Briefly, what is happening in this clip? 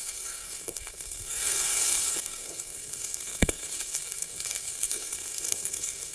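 Pieces of raw lamb sizzling as they are laid one by one on a hot sac, a convex steel griddle over a wood fire.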